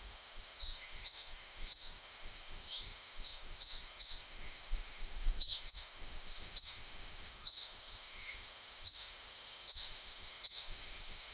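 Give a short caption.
A small bird chirping again and again.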